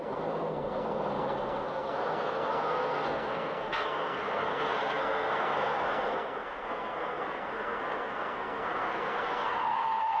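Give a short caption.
A car driving fast.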